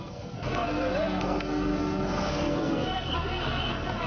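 A heavy vehicle engine, a wheel loader's, running steadily from about half a second in, with a raised voice held over it for a couple of seconds.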